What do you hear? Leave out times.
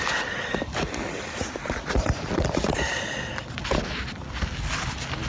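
Close handling noise as boxing gloves are pulled on with a phone held in hand: rustling and fumbling.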